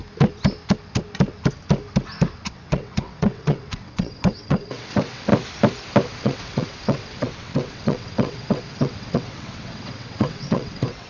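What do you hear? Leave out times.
Stone pestle pounding chili, garlic and sugar in a stone mortar.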